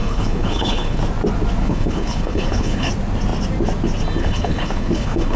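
Marker pen writing on a whiteboard: a run of soft scratchy strokes and ticks, with two brief high squeaks of the felt tip, one about half a second in and one later on.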